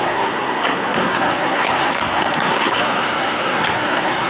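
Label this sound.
clock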